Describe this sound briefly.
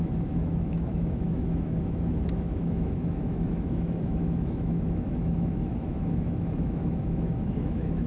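Steady drone of airflow and the twin jet engines inside an Airbus A320 cabin during the descent, with a steady low hum and a fainter higher tone running through it.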